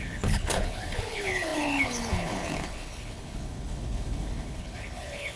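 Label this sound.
door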